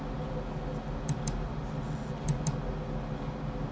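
Computer mouse clicking: two quick double clicks, the pairs about a second apart, over a steady low hum.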